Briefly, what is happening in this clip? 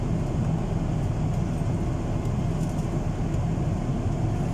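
Steady low rumble of jet airliner cabin noise in flight: engines and rushing air heard inside the passenger cabin.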